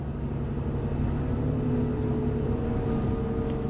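Inside a moving transit bus: engine and road noise as a steady hum, with a steady whine that comes up about one and a half seconds in. Two light clicks near the end.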